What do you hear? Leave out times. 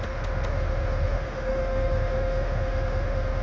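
A 590-horsepower Scania truck's diesel engine idling steadily, heard from inside the cab.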